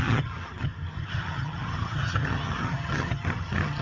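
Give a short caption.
Dirt bike engine heard from the bike itself while it is ridden hard, revving up and dropping back with throttle and gear changes, the pitch sweeping up and down several times. Frequent knocks and rattles come through as the bike rides over bumps.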